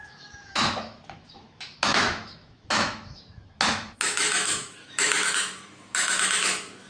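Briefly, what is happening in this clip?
Wood chisel pushed by hand, paring and scraping out a shallow recess for a door lock's strike plate in a wooden door jamb. About two dozen irregular strokes: some longer shaving scrapes and some short sharp cuts.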